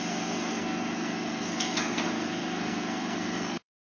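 Pneumatic swing arm with its tip dresser unit and the shop machinery around it: a steady mechanical hum with a compressed-air hiss that swells and drops, and a couple of sharp clicks about two seconds in. The sound cuts off abruptly near the end.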